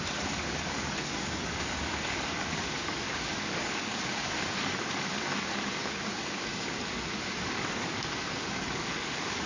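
Hail coming down steadily in a storm: an even hiss with a few faint ticks of hailstones.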